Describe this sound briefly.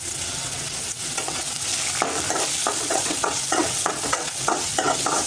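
Chopped onions and curry leaves sizzling in hot oil in a metal kadai.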